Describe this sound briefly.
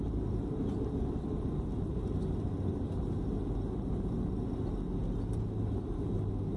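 Cabin noise of a Boeing 737-300 airliner touching down and rolling out: a steady, loud roar of engines and airflow.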